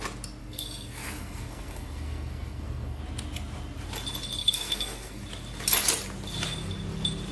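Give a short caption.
Straps and plastic buckles of a Code of Bell X-Pod sling bag being handled: scattered rustles and clicks.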